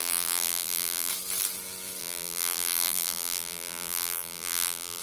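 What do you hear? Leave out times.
A steady hum.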